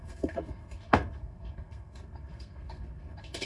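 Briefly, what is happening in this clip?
Hand tools and a screw clicking and knocking against the metal compressor head while it is being reassembled: scattered short clicks.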